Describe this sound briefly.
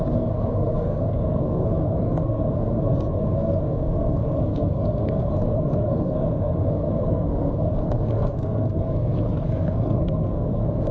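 Wind buffeting the microphone and tyre noise from a bicycle in motion, a steady loud rumble, with a few sharp clicks or rattles from the bike.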